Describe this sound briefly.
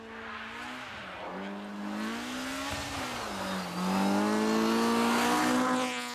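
Rally cars driven hard on a snow-covered stage. The engines rev high and the pitch rises and drops repeatedly as the drivers shift and lift.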